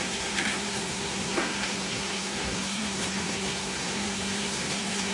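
Diced potatoes, celery, onions and cauliflower sizzling in olive oil in a stainless steel pot: a steady hiss with faint pops about a half and one and a half seconds in, over a low steady hum.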